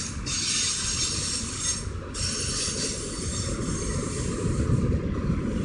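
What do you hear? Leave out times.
Kansas City Southern de México freight train of covered hoppers and tank cars rolling past, its steel wheels rumbling on the rails.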